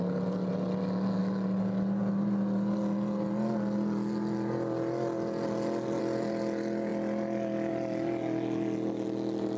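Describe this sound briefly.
Vintage race boats' big-block engines with open exhaust running hard at speed, a loud steady engine drone with a slight waver.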